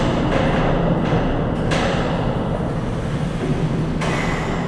Construction fence, East End Calgary
contact mic on a construction fence in the East End district of Calgary which is facing rapid development
AB, Canada, 21 April 2010